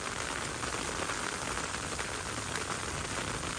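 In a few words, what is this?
rain on tent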